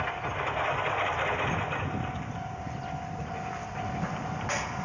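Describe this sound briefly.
Railway warning sound ringing as a steady high tone over a low rumble while a train approaches unseen.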